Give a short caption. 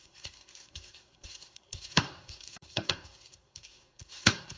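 A wooden press pushed and tapped down on cashew fudge dough under a plastic sheet: a series of soft knocks.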